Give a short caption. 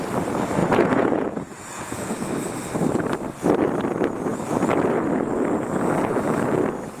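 Buzz of a Parkzone UM P-51D micro RC plane's small electric motor and propeller in flight, mixed with gusting wind.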